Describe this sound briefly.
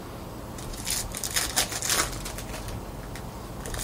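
Foil trading-card pack wrappers torn open and crinkled by hand, faintly, in two spells of short crisp rustles.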